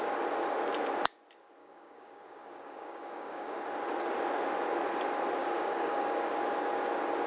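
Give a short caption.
Electric fan running steadily, a noisy rush with a faint constant hum.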